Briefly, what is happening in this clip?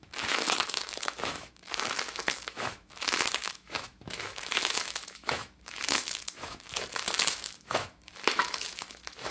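Thick cream-coloured slime full of small coloured beads being stretched, pressed and squeezed by hand. It gives a long run of crunchy, crinkling crackles.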